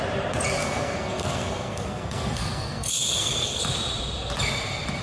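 Basketball being dribbled on an indoor court floor, with short high squeaks of sneakers on the court about three seconds in.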